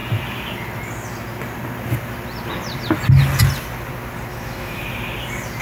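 Small birds chirping faintly in the background. A little past halfway, a fork knocks and then clinks against a glass plate.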